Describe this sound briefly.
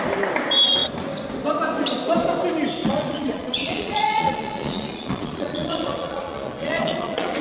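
Live indoor basketball game sound: players' voices calling out loudly over a basketball bouncing on a hardwood gym floor, all echoing in a large hall.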